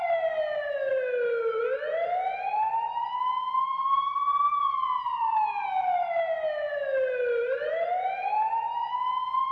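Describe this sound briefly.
Emergency-vehicle siren in a slow wail.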